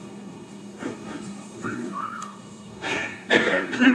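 Steady low electrical hum from the room's sound system, with two short whistle-like notes about two seconds in. Near the end come loud, rough bursts of coughing or throat-clearing.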